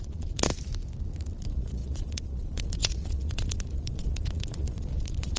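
Crackling fire from a fire sound track laid over the picture, not from the candle: irregular pops and snaps over a low steady rumble, with a louder crack just under half a second in and another about two and a half seconds in.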